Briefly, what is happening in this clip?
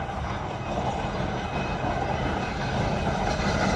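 Steam traction engine running as it comes along the road, growing steadily louder as it nears.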